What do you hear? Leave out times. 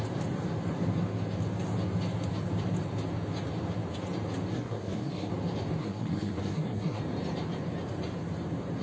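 Steady drone of a car driving at highway speed, engine and tyre noise heard from inside the cabin.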